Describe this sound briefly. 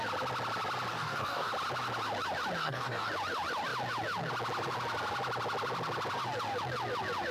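Very loud siren-like competition track blasting from stacks of horn loudspeakers.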